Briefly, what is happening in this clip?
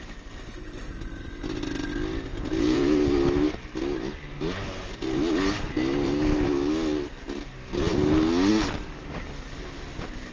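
Engine of a 1986 Husqvarna 400 motocross bike, heard from a camera mounted on the bike. The rider works the throttle hard, so the engine revs climb and fall back again and again.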